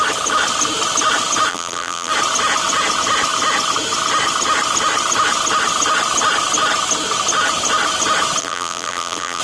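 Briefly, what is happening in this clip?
Stepper motors of a 3D-printed Root 3 Lite CNC machine whining in a fast, even pulsing rhythm as it probes a copper-clad PCB blank during auto-levelling, sped up sixfold.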